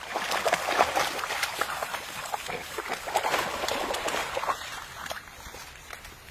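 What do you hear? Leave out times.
Dogs splashing and paddling in shallow pond water.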